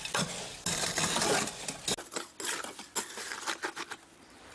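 Hand scoop scraping and digging into wet concrete in a wheelbarrow: a run of gritty scrapes and crunches, busiest in the first two seconds, then thinning to a few scattered clicks.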